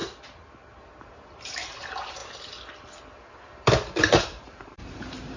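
Glass carafe clunking as it is pulled from a drip coffee maker, then coffee pouring into a ceramic mug, rising in pitch as the mug fills, and two loud knocks of the carafe and mug about four seconds in.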